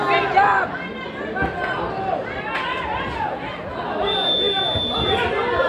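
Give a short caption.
Ringside spectators shouting and talking over one another, many voices at once.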